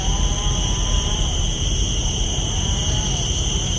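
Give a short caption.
Steady, high-pitched drone of an insect chorus over a low outdoor rumble, with a few faint short rising-and-falling calls in the distance.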